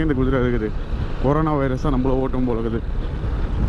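A man talking, with pauses around a second in and near the end, over the steady low rumble of wind and the Yamaha FZ25 motorcycle being ridden.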